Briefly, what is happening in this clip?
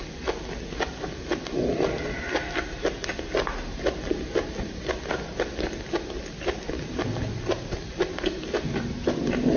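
A person chewing and biting steamed snake, with many irregular small clicks.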